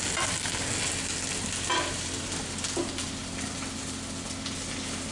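Brussels sprouts frying in butter and garlic in a cast-iron skillet, with a steady sizzle. A utensil clicks against the pan a few times in the first three seconds, and the sizzle grows fainter toward the end.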